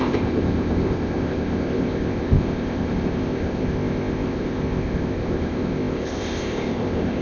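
MBTA Red Line 1800 series subway cars rolling slowly into the station, a steady low rumble with a faint even hum. A short hiss comes about six seconds in.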